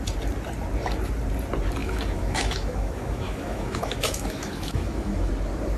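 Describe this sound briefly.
German Shepherd chewing a piece of cheese.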